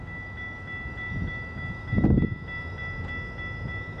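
Level-crossing warning bell ringing steadily as the tail of a Rocky Mountaineer passenger train passes, its wheels rumbling over the rails with a louder low thump about two seconds in.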